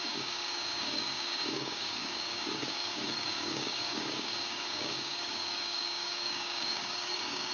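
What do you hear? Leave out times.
Electric hand mixer running at a steady high whine, its beaters churning eggs and sugar in a plastic bowl as they are whipped toward a meringue.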